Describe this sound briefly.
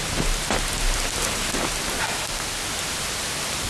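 Small wood campfire burning: a steady hiss with scattered sharp crackles and pops.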